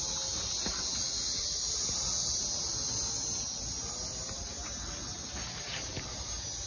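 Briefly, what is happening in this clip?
A steady, high insect chorus of crickets or similar insects.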